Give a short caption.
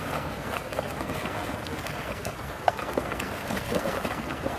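Muddy floodwater swirling and churning in a whirlpool, a steady rushing of water with small splashes.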